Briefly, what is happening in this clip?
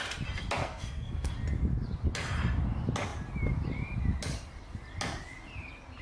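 A heavy chopper knife forged from a truck leaf spring, chopping into green wood.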